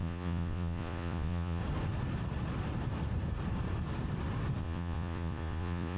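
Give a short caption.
Motorbike on the move at road speed: a steady, dense low rumble of engine, wind and road noise that does not let up.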